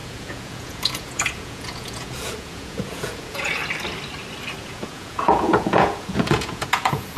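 A small plastic desk humidifier being refilled: faint water dripping and trickling, with scattered light clicks. About five seconds in comes a short run of louder plastic clicks and taps as it is handled and set back on the shelf.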